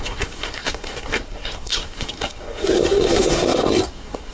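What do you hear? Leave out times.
Close-miked mouth sounds of eating mulhoe, a cold spicy raw-fish soup with somyeon noodles and chili peppers: steady wet chewing and crunching, broken by four loud slurps of noodles.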